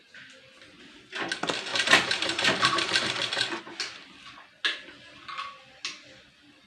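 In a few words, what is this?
sewing machine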